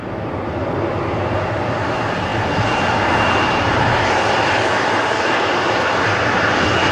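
Jet engines of an American Eagle Bombardier CRJ regional jet taxiing past: a steady rushing noise that builds slowly, with a faint high whine at times.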